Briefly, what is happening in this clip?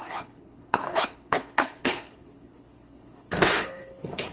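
Fork scraping shredded chicken off a plastic cutting board into a stainless steel Instant Pot insert, with five quick taps of utensil on board and pot.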